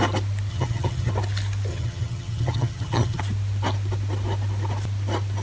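Glass dip pen scratching across paper as it writes in cursive, a run of short, irregular strokes with small pauses between letters. A steady low hum runs underneath.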